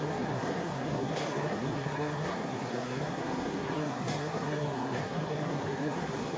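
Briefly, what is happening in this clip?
Steady hum and hiss of running laser treatment equipment.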